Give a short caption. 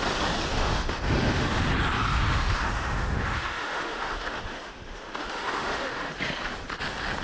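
Wind buffeting the camera's microphone and skis sliding over groomed snow during a downhill run: a steady rushing noise with a low rumble, dropping away briefly a few times.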